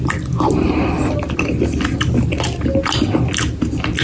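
A person chewing a mouthful of soft, shredded ration beef: faint wet mouth clicks and smacks at irregular intervals.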